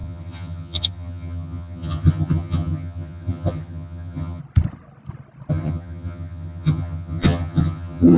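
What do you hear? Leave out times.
Computer keyboard typing and mouse clicking: irregular sharp clicks, some with a dull thud, coming in scattered clusters.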